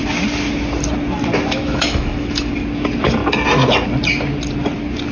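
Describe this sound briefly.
Spoons and forks clinking and scraping on plates during a meal: scattered sharp clicks.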